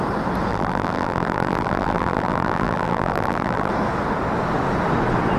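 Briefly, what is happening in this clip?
R68 subway train running on an elevated steel line, mixed with steady city traffic noise.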